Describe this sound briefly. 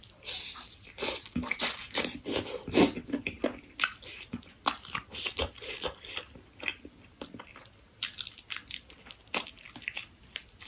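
A person chewing and biting mouthfuls of chicken curry and rice close to the microphone, with many short crunches and wet mouth clicks.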